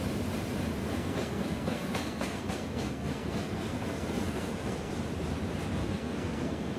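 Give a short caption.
Freight train's open-top gondola wagons rolling past at speed: a steady rumble and clatter of steel wheels on the rails.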